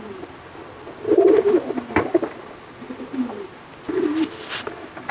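Racing pigeons cooing faintly: a few low, short coos, the strongest about one and a half seconds in, with a sharp click just after it.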